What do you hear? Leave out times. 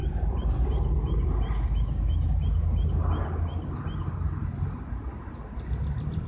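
Low, steady rumble of an Airbus A320neo's jet engines on final approach, mixed with wind on the microphone.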